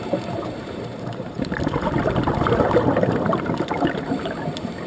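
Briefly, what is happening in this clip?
Scuba regulator breathing underwater.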